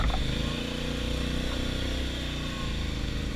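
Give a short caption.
ATV engine running at a fairly steady speed, its pitch rising and falling a little.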